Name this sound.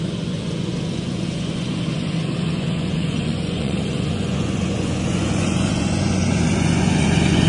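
riding mower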